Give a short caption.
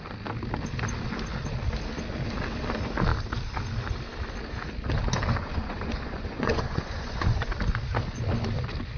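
Mountain bike riding fast down dirt singletrack.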